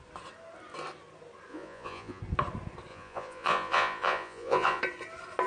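Wooden spatula stirring melting butter in a nonstick pot: scattered sharp taps and scrapes against the pot, each with a brief metallic ring, with most of them in the second half.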